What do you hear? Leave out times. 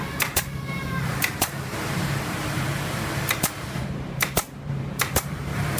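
Pneumatic upholstery staple gun firing staples into sofa fabric: about a dozen sharp shots, each a quick double snap, at irregular intervals with a few longer pauses. A steady low hum of machinery runs underneath.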